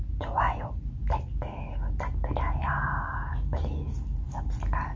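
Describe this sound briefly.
A woman whispering softly into the microphone in short phrases, with small clicks between them.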